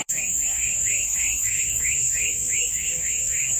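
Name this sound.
insects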